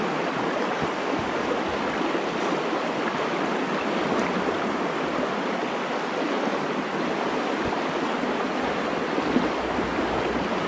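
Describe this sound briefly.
River water rushing over a shallow riffle: a steady, even rush of running water.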